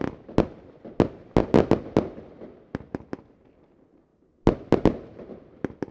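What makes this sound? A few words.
fireworks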